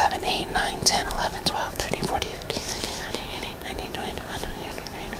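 A woman counting crochet stitches in a whisper under her breath, soft quick syllables that fade quieter in the second half.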